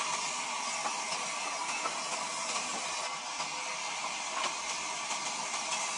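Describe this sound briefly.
Large vertical band saw running and cutting through a hardwood log into planks: a steady tone over a continuous hiss, with the hiss brightening at moments as the blade works through the wood.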